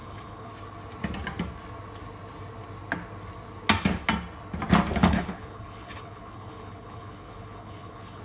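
A spatula scraping and knocking against a non-stick frying pan while stirring thick chilli paste. The knocks come in a quick cluster about three and a half to five and a half seconds in, over a steady low hum.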